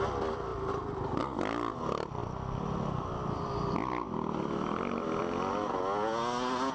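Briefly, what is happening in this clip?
Dirt bike engine heard from on board, revving up and falling back in pitch over and over as the rider accelerates, shifts and backs off around a motocross track.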